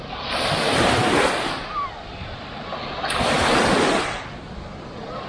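Small waves breaking on a sandy beach, washing in twice, each wash swelling up and fading away over a second or two.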